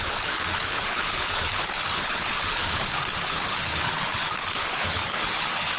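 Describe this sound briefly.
HO scale model trains running through a model truss bridge.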